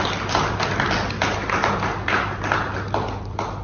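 Audience applauding: many hands clapping in a dense, irregular patter that eases slightly near the end.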